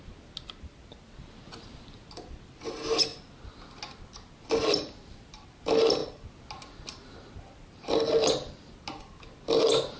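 Marking knife drawn along a square across a softwood bench leg, scoring a knife line for a crosscut: five scraping strokes a second or two apart, a few faint ticks before the first.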